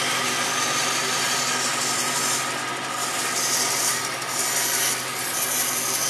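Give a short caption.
Electric power tool running against wood: a steady motor hum under a rasping, rubbing noise.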